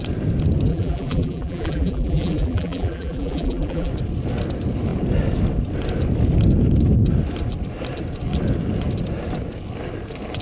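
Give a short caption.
Road bicycle coasting fast downhill on asphalt: wind rushing over the microphone and a low tyre rumble, swelling in gusts a few times, with a few light clicks.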